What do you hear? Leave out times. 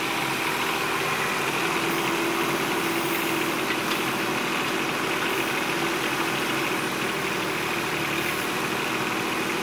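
Bobcat 418 mini excavator's diesel engine running steadily as the machine digs and swings its bucket.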